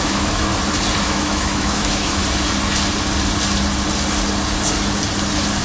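Diced onion and garlic sautéing in butter in a frying pan, sizzling faintly and steadily with a few light crackles.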